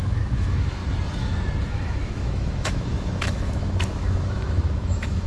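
A steady low engine hum, with a few sharp clicks or knocks around the middle.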